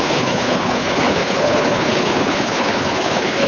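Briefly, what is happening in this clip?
Steady rush of Gullfoss waterfall, a large volume of white water pouring over its rocky steps.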